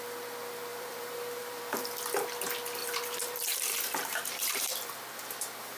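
Wet splashing and dripping for about three seconds, starting a little over one and a half seconds in, as the potter's hands are wetted in water and go back onto the slippery clay. Under it runs the steady hum of the electric pottery wheel's motor, which fades about halfway through.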